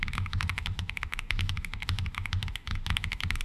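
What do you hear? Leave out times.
Continuous fast typing on a mechanical keyboard with stock, unlubed Akko V3 Creamy Purple Pro short-travel tactile switches: a steady stream of short key clicks.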